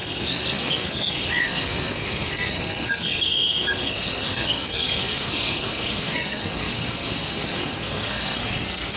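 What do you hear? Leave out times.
Birdsong ambience.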